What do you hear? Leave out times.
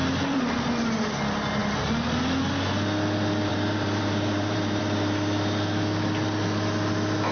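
Diesel engine of a large wheeled log loader working its grapple to load logs.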